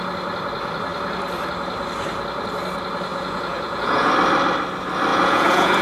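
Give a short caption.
Engine sound of a radio-controlled scale tipper truck, a recorded diesel played through its sound module.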